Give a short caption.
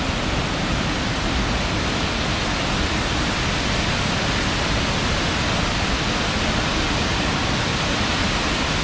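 Large waterfall plunging down a rock face: a loud, steady rush of falling water.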